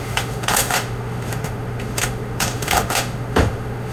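Metal latches on an aluminium briefcase-style card box being pressed and worked by hand: a string of irregular sharp clicks and clacks, with a duller knock near the end. The latch will not open, which the host calls broken.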